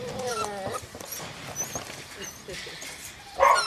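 English setter puppies whining at a kennel fence, with wavering pitched whimpers in the first second and faint high squeaks after. A short, louder yip comes near the end.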